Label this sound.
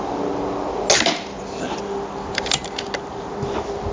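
air rifle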